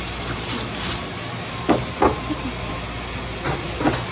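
Steady low machine hum of a shop's back kitchen, with two sharp knocks close together about two seconds in and a few fainter knocks near the end, as things are handled.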